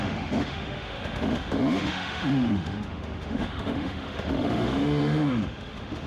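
Enduro dirt bike engine revving in repeated blips, its pitch climbing and dropping several times, with a longer held rev about four and a half seconds in.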